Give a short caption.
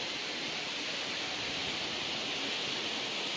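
Multi-blade bridge block cutting machine's circular saw blades cutting through a stone block.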